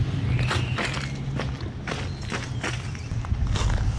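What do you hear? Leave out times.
Footsteps walking on an asphalt driveway coated with a thin layer of melting ice, each step a short crunch at an uneven pace.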